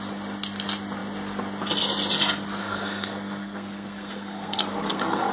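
Hands handling a pen laser pointer and tape, giving faint small clicks and a brief rustle a little over one and a half seconds in, over a steady low electrical hum.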